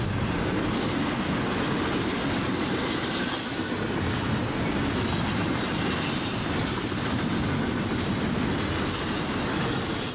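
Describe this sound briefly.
Double-stack container train cars rolling past close by: a steady, loud rumble of steel wheels on rail with clicking over the rail joints.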